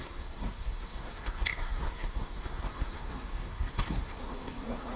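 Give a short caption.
Close-up mouth sounds of a person eating fufu with peanut soup by hand: soft chewing with small wet smacking clicks.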